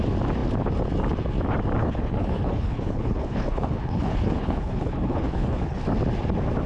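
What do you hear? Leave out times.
Wind buffeting the microphone of a camera on a moving bicycle: a steady, dense rushing noise.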